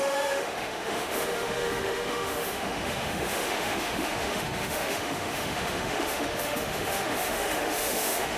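Steam locomotive whistle: a blast that ends just after the start, then a second, lower-pitched blast lasting over a second. After that, the steady running noise and clatter of the steam-hauled carriages on the track, heard through an open carriage window.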